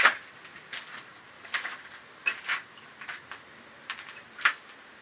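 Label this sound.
footsteps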